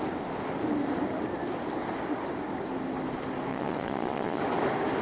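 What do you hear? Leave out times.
Outboard-powered boat running through choppy inlet water, its engine noise mixed with waves, spray and wind.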